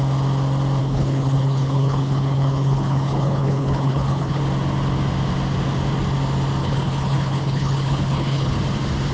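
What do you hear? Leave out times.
Aerobatic biplane's piston engine and propeller droning steadily in flight, heard through heavy wind rush on a wing-mounted microphone.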